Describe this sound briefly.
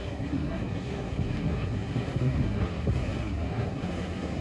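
Wind buffeting the microphone over a steady outdoor rush.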